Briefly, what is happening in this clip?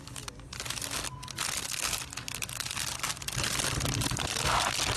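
Crinkling and rustling of plastic-wrapped packages being rummaged through and pulled off a shelf.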